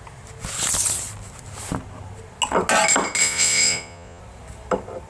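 Small metal or glass objects clinking and ringing, several quick strikes about two and a half seconds in that ring on for about a second before being cut off, after a short hiss about a second in.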